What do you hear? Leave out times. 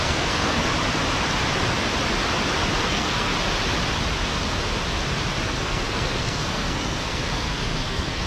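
Rushing water of a stream cascading over rocks, a loud, steady hiss.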